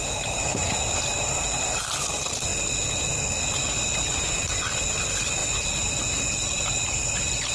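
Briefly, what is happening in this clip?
Steady high-pitched chorus of night insects, with soft eating sounds from people eating fried chicken tenders and rice by hand.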